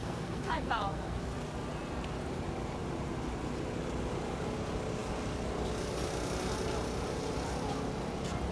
Beiping E. Rd., Zhongzheng Dist., Taipei City - Opposition election party
Opposition election party, Rode NT4+Zoom H4n
中正區 (Zhongzheng), 台北市 (Taipei City), 中華民國, 8 January, ~21:00